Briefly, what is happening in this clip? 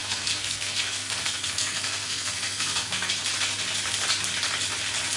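Ice scooped and rattled at an ice maker, with irregular clinks, clatter and a few sharp knocks.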